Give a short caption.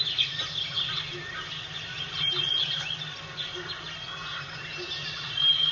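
Songbirds chirping and calling.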